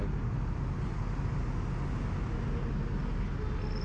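Busy multi-lane highway traffic: a loud, steady rumble of cars, buses and trucks passing, with no single vehicle standing out.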